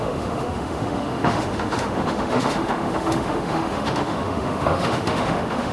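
Narrow-gauge passenger coaches rolling slowly past: a steady rumble of wheels on rail, with a few sharp metallic clanks, the loudest near the end.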